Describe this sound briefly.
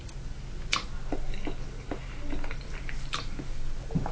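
A person chewing a mouthful of instant mashed potato: faint, scattered smacks and clicks of the mouth.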